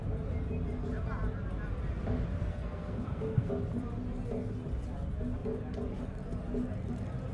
Plazuela Ecuador, Valparaíso, Chile - evening ambience
crowded and busy atmosphere at Plazuela Ecuador: people at the taxi stand, in bars, at the fruit sellers, passers-by
(SD702, DPA4060)
Valparaíso, Región de Valparaíso, Chile, 25 November